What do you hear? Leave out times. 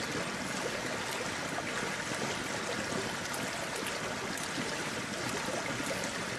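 Steady outdoor hiss with a few light clicks and taps of split bamboo sticks being handled.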